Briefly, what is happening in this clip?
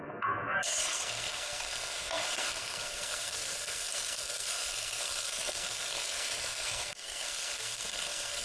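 Noodles and vegetables sizzling in a hot pot while a wooden spatula and fork toss and stir them, with a few sharp knocks of the utensils against the pot.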